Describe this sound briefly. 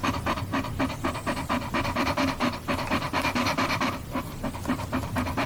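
Dog panting.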